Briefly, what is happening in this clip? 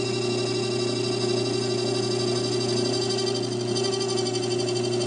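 South Bend lathe running steadily while turning an LED light bulb, a continuous machine hum with several steady tones.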